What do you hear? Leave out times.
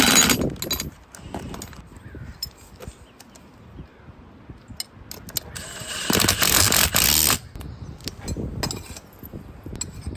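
Cordless power ratchet running in two short bursts.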